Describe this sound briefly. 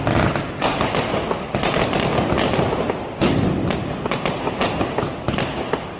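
Standard Fireworks 'Kaleidoscope' multi-shot fireworks cake firing aerial shots in quick succession.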